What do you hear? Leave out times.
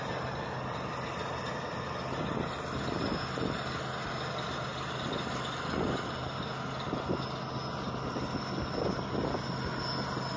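New Holland 8060 combine harvester running steadily while harvesting rice: a constant machine drone with a low hum and a thin high whine, and a few short thumps in the later part.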